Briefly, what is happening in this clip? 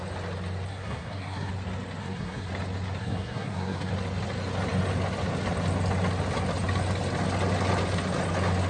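Kubota crawler combine harvester running steadily under load while it cuts and threshes rice.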